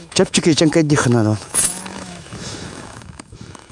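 A man's voice for about a second, then a single sharp metallic clink with a high ringing as a steel animal trap is handled.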